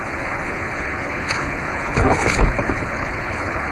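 Third-row seat of a 2017 Chrysler Pacifica dropping into its Stow 'n Go floor well after its release straps are pulled, landing with a short clatter and thud a little past two seconds in, over a steady background hiss.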